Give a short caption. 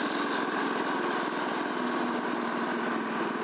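Snowmobile engine running at a steady speed while riding, loud and close on board, with an even, unchanging pitch.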